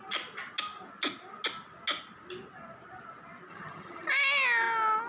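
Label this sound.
parakeet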